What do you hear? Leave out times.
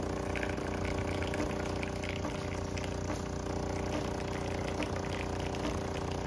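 Jura A1 espresso machine's pump running with a steady hum while it brews an espresso, coffee trickling from the spout into a porcelain cup.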